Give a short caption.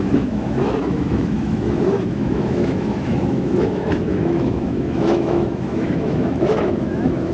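Offshore racing catamaran's twin outboard engines running at high speed on the water, a steady engine drone that wavers in pitch, with wind buffeting the microphone.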